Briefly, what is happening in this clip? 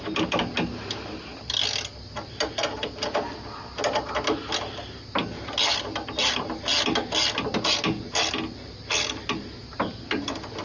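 Ratchet wrench clicking in irregular runs as it turns a bolt on a front loader's bucket level indicator during adjustment.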